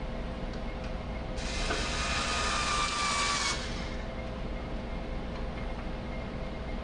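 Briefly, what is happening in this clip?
Electric screwdriver driving screws: a brief blip.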